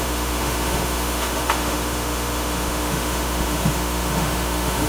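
Steady electrical mains hum with a stack of overtones, with a few faint knocks about two and four seconds in.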